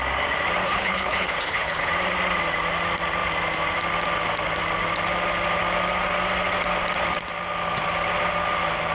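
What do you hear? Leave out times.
Electric motors and propellers of a radio-controlled aircraft carrying the camera, a steady whine made of several tones that shift in pitch a few times.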